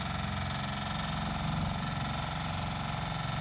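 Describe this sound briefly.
Floating mini excavator's engine running steadily while the machine digs.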